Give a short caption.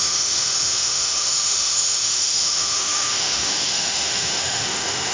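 Heavy construction machinery running steadily: a continuous engine drone with a strong high hiss over it, its tone shifting slightly a couple of times.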